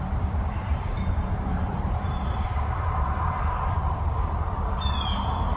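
Birds outdoors: a thin, high chirp repeating about every two-thirds of a second, and a louder burst of quick sweeping call notes about four and a half seconds in, over a low steady rumble.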